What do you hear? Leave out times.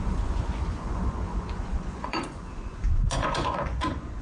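Light metallic clicks and clinks of a spanner and end mill being handled at a mill's ER32 collet nut while it is snugged up by hand.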